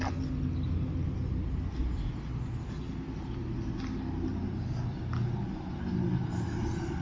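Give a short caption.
Street traffic: cars passing on a town street.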